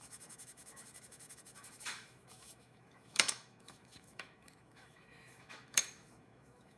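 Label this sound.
colored pencil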